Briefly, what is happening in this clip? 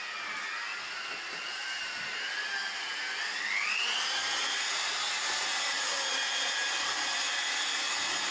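Electric rotary car polisher whining as its foam pad buffs cutting compound into the paint.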